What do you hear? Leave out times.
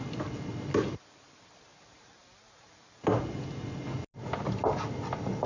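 Wooden spoon stirring meat in a yogurt sauce in a stainless steel pot, with scattered light knocks of the spoon against the pot.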